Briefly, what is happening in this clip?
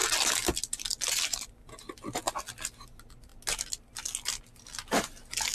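Crinkling of sealed foil trading-card packs being handled and lifted out of a cardboard box, in bursts, with a few sharp clicks late on.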